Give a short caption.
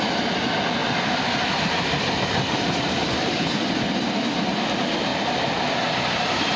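Long freight train of open-top wagons passing close by at speed: the steady, loud noise of wagons and wheels running over the rails, unbroken throughout.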